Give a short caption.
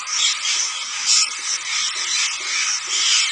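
A large flock of rose-ringed parakeets screeching and chattering all at once.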